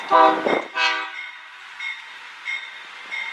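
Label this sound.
train horn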